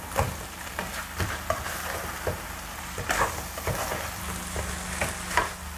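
Fried fish in chili sambal sizzling in a nonstick wok while a spatula stirs and scrapes through it, making irregular scrapes and soft knocks over a steady hiss.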